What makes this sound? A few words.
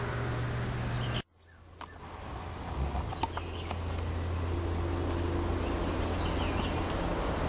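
insects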